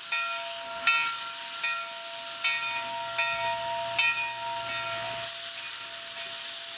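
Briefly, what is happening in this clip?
1875 Baldwin 4-4-0 steam locomotive's whistle blowing two loud blasts.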